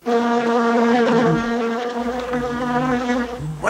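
A flying insect buzzing: a steady drone whose pitch wavers slightly. It starts about a quarter second in and stops just before the end.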